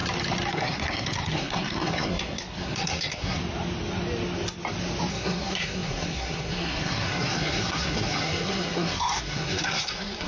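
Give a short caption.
Street-food stall kitchen: a steady low mechanical hum runs under scattered clinks of a steel ladle and spoon against steel pots and tumblers, with voices in the background.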